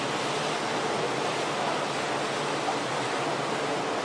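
Steady rushing water, an even noise that holds level throughout.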